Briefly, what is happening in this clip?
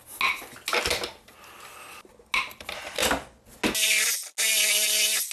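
Metal clinks and clicks of brass PEX fittings, a go/no-go gauge and a PEX crimp tool being handled.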